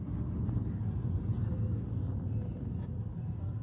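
Steady low road rumble of a car driving, heard from inside the cabin.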